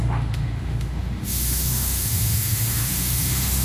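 A brief voice and a racket striking a shuttlecock, over a low outdoor rumble; about one and a half seconds in, a steady high hiss switches on abruptly and stays.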